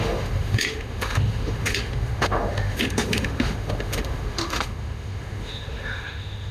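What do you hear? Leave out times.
Chopped onions, green chillies and tomatoes being tipped into an empty metal pot.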